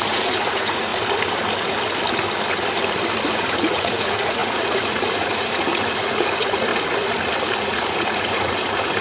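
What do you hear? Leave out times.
Steady, even rush of running water, unbroken throughout.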